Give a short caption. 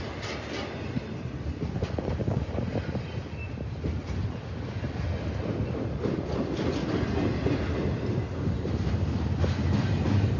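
Double-stack intermodal freight cars rolling past on steel wheels.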